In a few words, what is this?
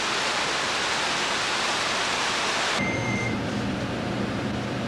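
hiss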